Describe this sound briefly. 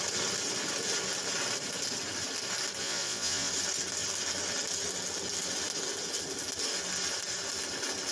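Stick-welding (shielded metal arc) arc crackling steadily and without a break as a root pass is run on a steel joint.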